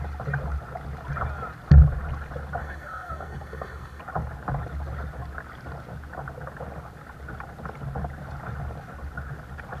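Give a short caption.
Paddling a Caiman 100 sit-on-top sea kayak: the paddle blades dip and splash in the water at an irregular, unhurried pace over a steady wash of water and wind.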